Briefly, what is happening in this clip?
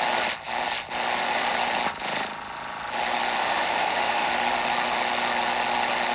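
Philips D1835 Compass shortwave radio hissing with static between stations as the band is scanned.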